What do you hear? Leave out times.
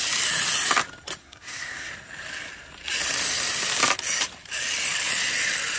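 Radio-controlled toy monster truck's motor and gears whirring as it drives, cutting out briefly several times and starting up again.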